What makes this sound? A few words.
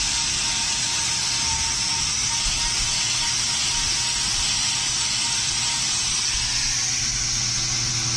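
angle grinder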